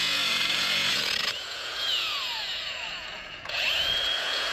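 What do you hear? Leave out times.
Cordless angle grinder with a cut-off disc spinning up and cutting into a transformer's laminated steel core, a loud grinding over a high motor whine.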